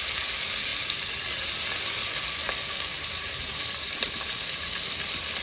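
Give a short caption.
Sliced onions sizzling as they drop into hot oil with whole spices in a pressure cooker.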